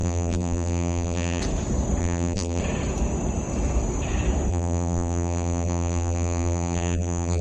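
Woodland insects calling: a continuous high-pitched trill with softer, lower calls coming and going about once a second, over a steady low rumble.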